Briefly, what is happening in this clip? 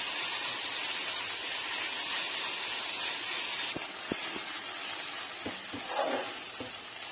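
Drumstick leaves and dried anchovies sizzling in a nonstick wok while a metal spatula stirs them, with scattered short scrapes and knocks of the spatula. The sizzle slowly grows quieter as the dish is cooked down until dry.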